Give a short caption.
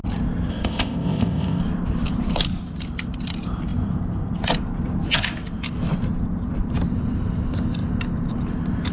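Scattered sharp clicks and light metallic taps as a pick tool and fingers release the fuel filter's retaining clips and unplug the fuel sensor connector on a Mercedes Sprinter diesel engine. A steady low hum runs underneath.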